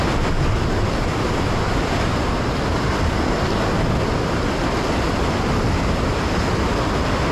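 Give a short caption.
Heavy sea surf breaking and churning over the rocks, a steady continuous wash, with wind buffeting the microphone.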